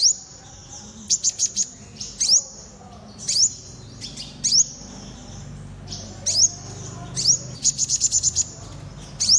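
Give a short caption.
Purple sunbird calling.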